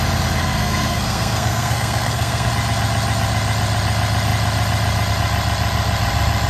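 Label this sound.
car engine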